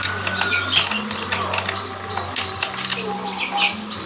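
Scattered light metallic clicks of a chuck key turning in the keyed chuck of a Bosch GSB 550 impact drill as a screwdriver bit is clamped in. Birds chirp faintly in the background, over a low steady hum.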